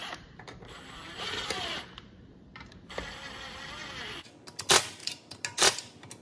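Milwaukee M18 cordless driver running the oil pan bolts into a Subaru engine block. It comes in short trigger runs whose pitch falls as the motor slows, followed by several sharp, loud clicks or bursts near the end as the bolts seat.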